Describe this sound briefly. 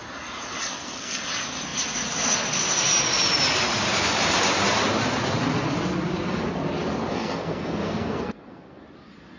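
Fighter jets passing low overhead, three separate passes, the last a Saab JAS 39 Gripen. Each time the jet engine noise swells to a loud roar.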